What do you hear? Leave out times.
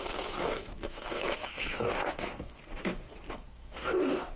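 Close-up eating sounds of a person biting and chewing fried chicken with green onion kimchi: wet mouth clicks and smacks throughout.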